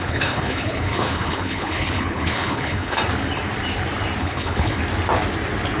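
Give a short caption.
Hand mixing mutton pieces with a wet spice and mustard-oil marinade in a bowl: soft wet mixing with scattered sharp clinks of the hand and ring against the bowl.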